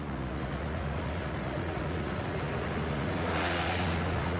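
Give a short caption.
Engine and road noise of a heavy vehicle driving along, heard from inside its cab, with a steady low drone.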